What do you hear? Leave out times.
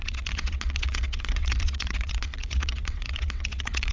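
Fast, continuous typing on a Vega custom mechanical keyboard fitted with retooled Cherry MX Black linear switches and GMK keycaps, with no foam in the case. The key clacks run in a dense stream.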